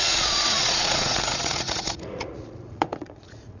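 A ratchet with a 10 mm socket tightening the nut on the car battery's negative terminal clamp: a loud, dense rattle for about two seconds that fades out, then a couple of sharp clicks about three seconds in.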